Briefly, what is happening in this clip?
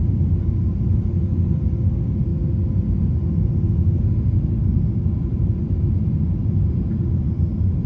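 Steady low rumble of jet engines and rushing air heard inside an airliner's passenger cabin during the descent on final approach, with a faint steady whine above it.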